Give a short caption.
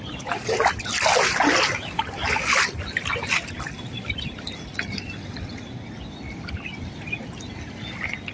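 Shallow sea water splashing and sloshing against the stones of a pebbly shoreline, in a handful of short splashes over a quiet steady wash.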